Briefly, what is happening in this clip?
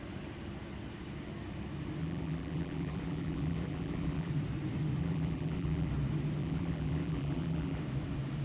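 Running noise of a Sydney Trains K-set double-deck electric train, heard inside the carriage while under way: a steady rolling noise.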